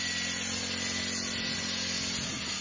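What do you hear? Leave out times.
Small gas-engine pit bike (mini dirt bike) running and being ridden, its engine revving up and falling back several times over a steady engine drone.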